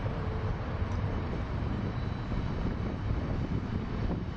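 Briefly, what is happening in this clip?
Union Pacific freight train of double-stack container cars rolling past with a steady rumble of wheels on rail.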